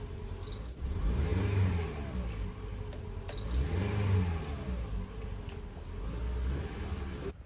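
Car engine being revved by foot on the accelerator: the engine note rises and falls, swelling twice, then cuts off abruptly near the end.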